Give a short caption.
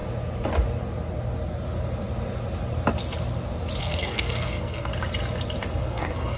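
Cooked shrimp being tipped from a metal pot into a bowl and scraped out with a spatula: a few sharp knocks of utensil against pot.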